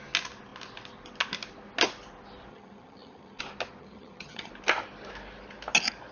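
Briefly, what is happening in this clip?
Irregular clicks and taps of USB charging cables and their plugs being handled and plugged into an iPad on a work bench, over a faint steady hum.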